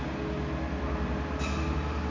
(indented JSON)
{
  "title": "Antoniusschacht, Zürich, Schweiz - Tunnelbau S-Bahn",
  "date": "1987-05-12 14:33:00",
  "latitude": "47.37",
  "longitude": "8.56",
  "altitude": "430",
  "timezone": "Europe/Zurich"
}